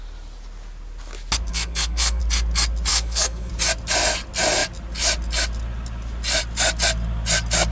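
A can of brake cleaner being handled in quick short strokes: a rapid, irregular series of brief scratchy sounds, about three or four a second. They start about a second in, over a steady low hum.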